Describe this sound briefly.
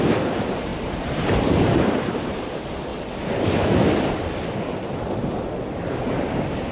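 Sea waves washing, with wind buffeting the microphone.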